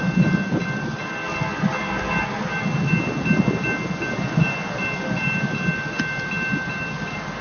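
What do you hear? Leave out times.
Horn of an approaching EMD SD70ACe diesel locomotive sounding for a grade crossing, three blasts.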